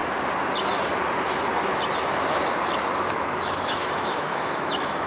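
Outdoor background of a steady rushing noise, with small birds chirping briefly every so often.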